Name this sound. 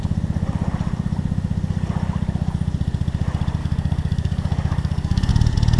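engine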